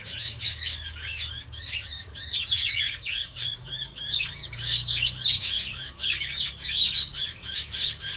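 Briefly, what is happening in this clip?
A flock of budgerigars chattering: many short, high chirps overlapping in a continuous warble.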